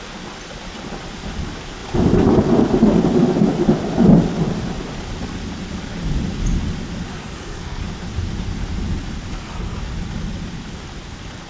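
Thunder clap: a sudden loud crackling crash about two seconds in, a sharper crack a couple of seconds later, then rumbling that fades away.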